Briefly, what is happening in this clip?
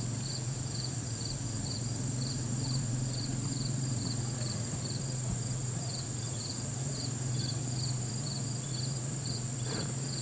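Insects calling.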